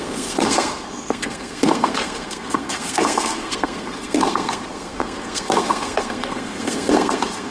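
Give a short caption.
Tennis rally on clay.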